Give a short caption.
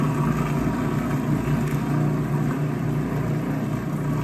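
Cuisinart 12-cup food processor's motor running steadily as its blade blends blocks of cream cheese.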